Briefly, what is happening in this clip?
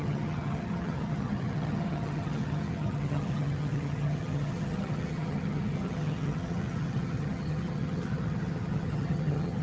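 Hitachi Zaxis 350LC excavator's diesel engine running steadily while it works, heard from inside the operator's cab, with fainter whining tones coming and going over the low drone.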